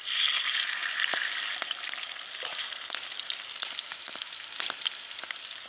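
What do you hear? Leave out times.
Salmon pieces frying in hot oil in a small square pan.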